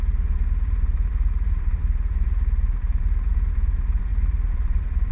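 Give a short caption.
ATV engine idling steadily close to the microphone, a low, even rumble that does not change.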